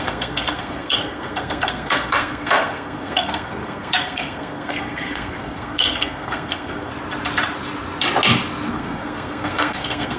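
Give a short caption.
Scattered faint clicks and clinks of small metal engine parts being handled, as the oil pump of a Kohler Magnum 18 is put together, over a steady low hum.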